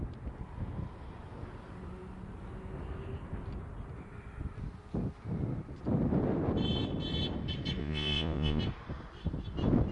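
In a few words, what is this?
traffic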